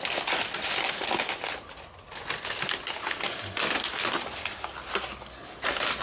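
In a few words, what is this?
aluminium foil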